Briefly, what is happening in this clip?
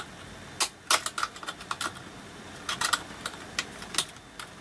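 Irregular small clicks and taps of hard plastic parts and needle-nose pliers being handled while a Discovery 2200 metal detector's plastic housing is put back together, coming in short clusters with brief pauses between.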